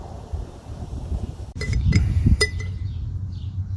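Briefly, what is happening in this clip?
Several short, high chiming tones at different pitches ring out over a low wind rumble.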